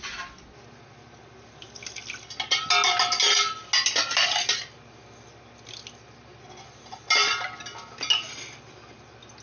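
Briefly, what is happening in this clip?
Stainless steel pots knocking and clanking as they are handled, in scattered bursts, with some liquid dripping.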